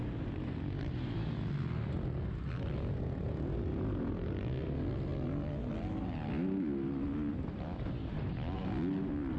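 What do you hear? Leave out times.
Motocross dirt bike engine, heard up close from the riding bike, revving up and dropping back again and again as the rider accelerates and shifts along the track, over a steady rush of noise.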